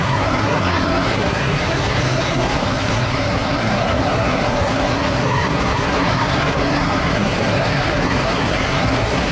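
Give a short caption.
Motorcycle engine pulling along at highway speed, its pitch drifting and changing step a few times as the rider shifts and accelerates, over a steady rush of wind and wet-road noise.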